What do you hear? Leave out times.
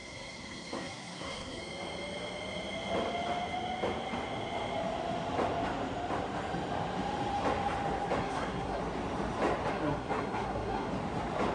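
Hokuso Railway 7500 series electric train pulling out of an underground station: the traction motor whine rises in pitch as it accelerates, over the rumble and clatter of the wheels.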